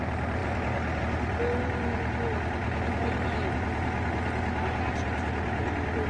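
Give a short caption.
Yanmar rice combine harvester's diesel engine and threshing machinery running steadily, a continuous low drone.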